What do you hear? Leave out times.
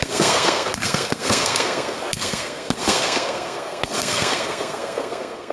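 Fireworks display: aerial shells going off in an irregular series of about ten sharp bangs, over a continuous hiss.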